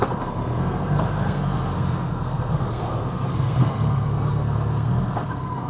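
BMW K1200LT motorcycle's four-cylinder engine running at low road speed, a steady low hum, heard from on board the bike.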